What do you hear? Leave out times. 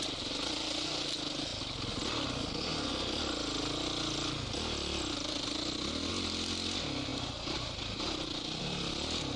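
Off-road motorcycle engine revving up and down again and again as the rider accelerates, shifts and backs off over a sandy forest track, heard from a goggle-mounted camera, with a steady rushing hiss and scattered clatter.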